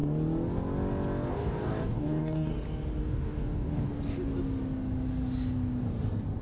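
Volkswagen GTI's turbocharged 2.0-litre four-cylinder, with an APR Stage 2 tune and APR downpipe, accelerating hard, heard from inside the cabin. The engine note rises for about two and a half seconds, drops sharply at a gear change, then holds and slowly falls.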